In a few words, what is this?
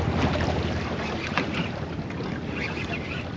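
wind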